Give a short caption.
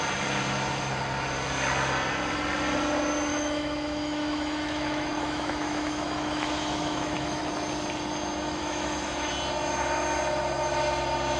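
Radio-controlled model helicopter in flight overhead: a steady rotor and drivetrain whine made of several layered tones.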